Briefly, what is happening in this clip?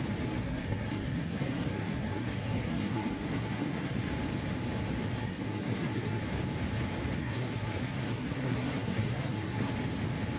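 Steady cabin noise inside a Boeing 787-8 in flight: the rush of airflow and the engine hum, with a thin steady whine over a heavy low rumble.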